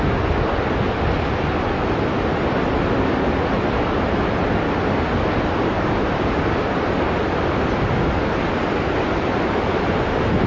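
Ocean surf breaking and washing onto the beach, a steady rushing noise with no single crash standing out.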